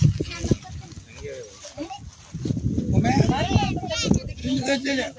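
Several people talking at once in a language the recogniser did not catch, with a few low knocks near the start.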